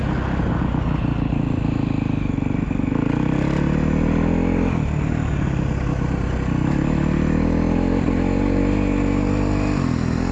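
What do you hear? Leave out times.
Honda CRF250R motocross bike's single-cylinder four-stroke engine under way, revving up and falling back over and over as the throttle is opened and closed.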